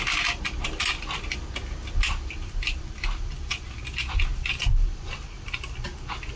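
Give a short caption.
Small, irregular plastic clicks and rattles as the cutter heads and retainer of a Sejoy three-head rotary electric shaver are handled and fitted back into the shaver head.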